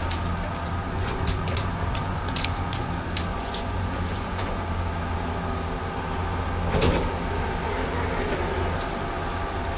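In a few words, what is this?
elevator door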